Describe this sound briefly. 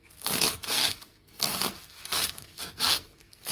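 Kitchen knife chopping leafy greens and their stalks on a wooden cutting board.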